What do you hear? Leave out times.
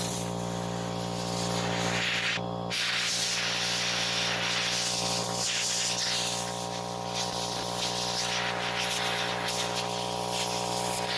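Compressed-air blow gun hissing in repeated blasts as dust and grime are blown off a chainsaw's clutch cover, over a steady machine hum.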